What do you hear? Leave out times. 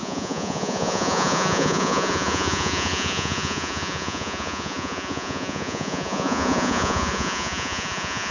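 Motor vehicles on the road: steady engine hum.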